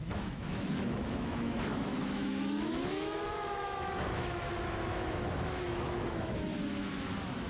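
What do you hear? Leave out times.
A multirotor FPV drone's electric motors and propellers whining in flight, close up from its onboard GoPro, with rushing prop wash underneath.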